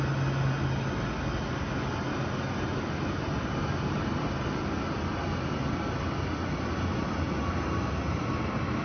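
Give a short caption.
Audi A3's 1.9 TDI Pumpe-Düse diesel engine on a chassis dyno.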